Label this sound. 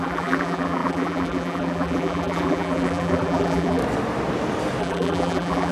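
siren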